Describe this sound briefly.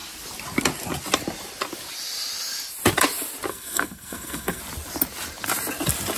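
Rummaging through stored household items: scattered irregular knocks, clicks and scrapes as wooden and plastic objects are handled and shifted.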